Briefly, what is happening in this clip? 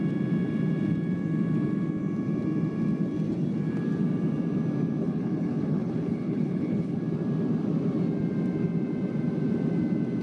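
Cabin noise of a Boeing 737-400 climbing after takeoff: a loud, steady low roar.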